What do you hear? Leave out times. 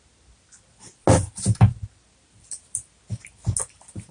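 Close-up eating sounds of a hot smoked sausage being bitten and chewed.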